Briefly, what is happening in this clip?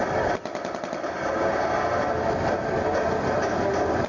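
Tracked armored vehicles driving slowly: diesel engines running with a steady drone and tracks clattering in rapid runs of clanks.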